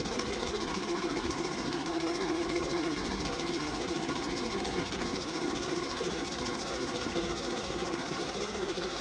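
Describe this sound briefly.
The engine of an aquatic weed harvester boat running steadily, an even mechanical hum.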